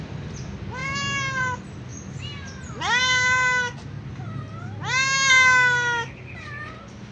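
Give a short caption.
A domestic cat meowing over and over.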